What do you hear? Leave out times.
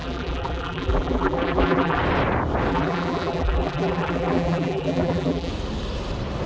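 Motorcycle engine running under way, heard from the rider's seat.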